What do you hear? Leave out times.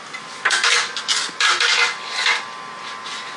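Aluminium stepladder being knocked and clanked, irregular sharp metallic taps coming singly and in quick clusters, over a faint steady high-pitched hum.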